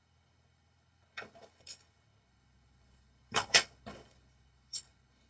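Beads and small tools being handled on a work table while a cord is knotted: a scattering of sharp clicks and taps, the loudest pair about three and a half seconds in.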